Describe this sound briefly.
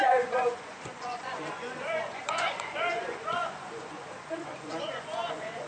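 Indistinct voices of soccer players and onlookers calling out across the field, in scattered short shouts and chatter, with a few short sharp knocks.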